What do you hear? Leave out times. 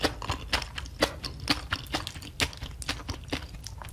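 Close-miked chewing and crunching of enoki mushrooms in a thick spicy sauce.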